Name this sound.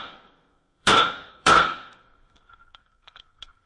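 pistol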